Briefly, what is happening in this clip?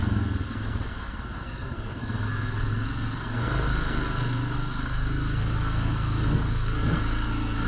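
ATV engine running at a steady, moderate speed as the quad rides over a rough dirt trail, the pitch rising and falling a little with the throttle.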